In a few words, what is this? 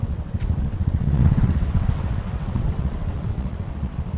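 motorcycle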